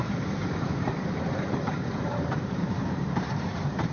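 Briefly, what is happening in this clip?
Passenger coaches of a heritage train rolling past at close range: a steady rumble of wheels on rail with scattered sharp clicks.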